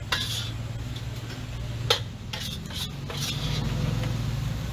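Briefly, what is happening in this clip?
Metal spatula scraping and stirring noodles in a wok, with a light sizzle and a few sharp clangs of the spatula against the pan.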